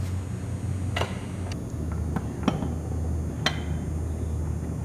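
A handful of sharp metallic clicks and taps at irregular intervals from metal engine parts being handled at an open tractor engine block, the loudest a little past halfway. A steady low hum runs underneath.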